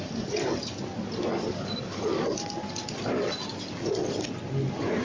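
Costaleros' feet shuffling in step beneath a Holy Week paso (the racheo): a rasping scuff on the street pavement about once a second as the float moves slowly forward.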